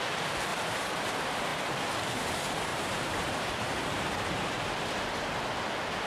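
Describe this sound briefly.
Sea surf with a steady rush of breaking waves and wind buffeting the microphone.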